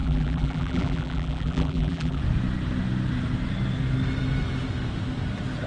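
Steady low mechanical rumble, with a few faint clicks.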